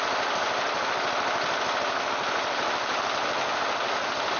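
12 HP Briggs and Stratton engine running at low idle on a lean mixture, steady overall but pausing or missing now and then: it does not run well lean.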